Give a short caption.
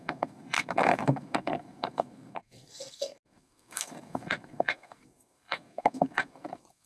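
Silicone bubbles of a cube-shaped pop-it fidget ball being pressed by fingers, giving an irregular run of sharp pops and clicks, a few louder than the rest.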